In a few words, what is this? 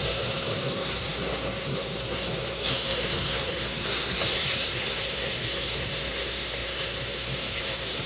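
frying steak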